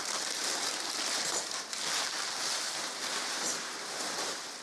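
Crumpled packing paper rustling and crinkling as hands dig through it in a cardboard box, with many small crackles.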